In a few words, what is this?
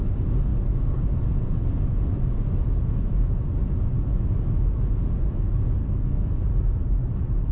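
car road noise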